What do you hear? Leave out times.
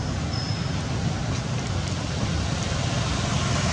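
Steady low rumbling outdoor background noise with no distinct events.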